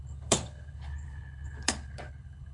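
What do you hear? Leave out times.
Irregular clicks and knocks of metal tools and parts being handled while working on a riding mower engine, over a steady low hum.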